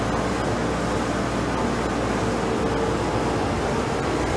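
Hollymatic 3000 mixer grinder running steadily while grinding meat: a loud, even machine noise with a low hum underneath.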